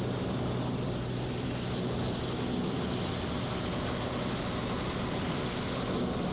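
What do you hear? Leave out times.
Light high-wing plane in flight, heard from inside the cabin: a steady, loud drone of engine and propeller over rushing air.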